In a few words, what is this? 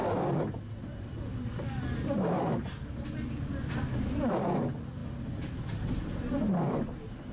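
windscreen wiper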